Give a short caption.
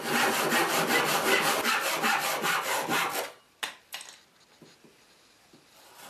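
Handsaw cutting through wood for small plates, in about five bursts of quick rasping strokes separated by pauses with a few short wooden knocks.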